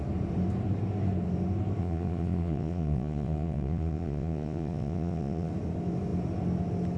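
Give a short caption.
Steady engine drone of a city bus heard from inside the cabin as it drives along, with brief faint voices at times.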